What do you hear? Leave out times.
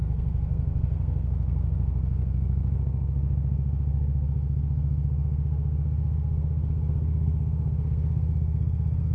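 Harley-Davidson Road Glide's V-twin engine running steadily under way.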